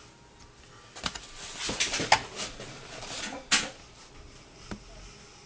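Hands handling a cardboard shipping box and rustling the packing sheet inside, with a few light knocks against the box; the rustling is loudest from about one to three and a half seconds in.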